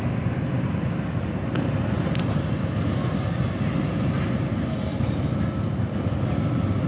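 Steady low rumble of a large passenger ship's engines running at the berth as it is unmoored for departure. Two short clicks about one and a half seconds in.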